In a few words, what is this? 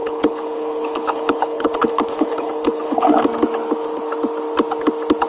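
keyboard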